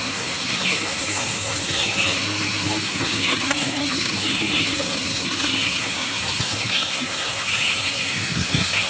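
Shallow creek water trickling over rocks, with a bird's short high chirps repeating about once a second. A few low thumps near the end.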